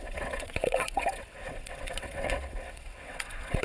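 Muffled underwater sound picked up by a camera in a waterproof housing: a low steady hum with scattered faint clicks and ticks, and a sharp double knock near the end.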